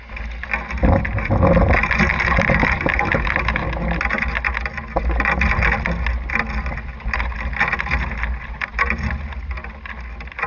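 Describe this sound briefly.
Wind buffeting the microphone of a video camera hung from a basket fishing rig, with knocks as it swings on the line.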